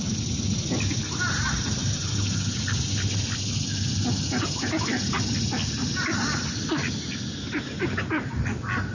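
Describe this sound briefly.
Flock of mallards and American black ducks feeding on scattered corn.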